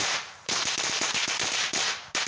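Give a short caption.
A 16,000-shot roll of red firecrackers going off in a continuous rapid crackle of bangs.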